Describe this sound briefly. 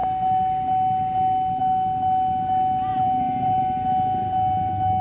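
Railway level-crossing warning alarm sounding with the barriers down, warning of an approaching train.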